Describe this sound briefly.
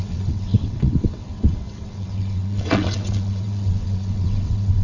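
A peacock pecking and striking at its reflection in a mirror: irregular dull knocks and thumps.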